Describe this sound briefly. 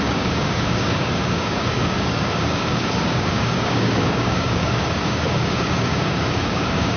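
Steady, loud machinery noise of banks of tape winding machines running, winding plastic tapes onto bobbins, with a faint steady whine.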